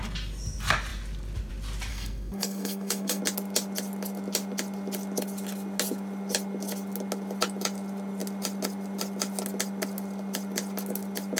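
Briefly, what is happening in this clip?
Kitchen knife chopping tomatoes on a plastic cutting board.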